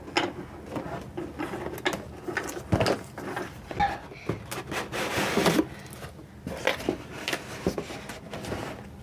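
Cardboard toy box being opened and handled: a string of irregular taps, knocks and rustles, with a longer scraping swish about four and a half to five and a half seconds in.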